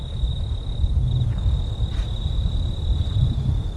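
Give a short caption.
Crickets chirping in one high, steady trill.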